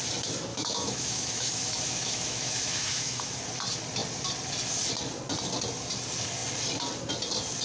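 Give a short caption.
A metal ladle is scraping and clanking against a wok as shredded cabbage is stir-fried over a high gas flame.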